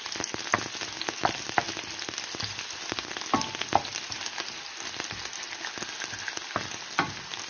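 Sliced onions sizzling steadily in hot cooking oil in a pan. A spatula stirring them clacks and scrapes against the pan every so often.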